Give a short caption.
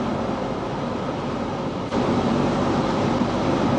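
Cessna 172's engine and propeller heard inside the cabin in flight, a steady drone with rushing air noise.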